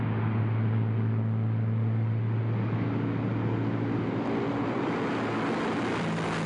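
Tu-95MS bomber's four NK-12 turboprop engines with contra-rotating propellers running on the ground, a steady low drone with hiss that grows louder about halfway through and shifts pitch near the end.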